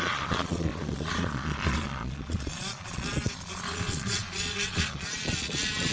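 Motocross dirt bike engines revving on the track, the pitch rising and falling over and over as the riders open and close the throttle.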